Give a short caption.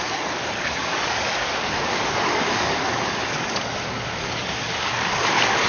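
Sea surf washing onto a rocky shore.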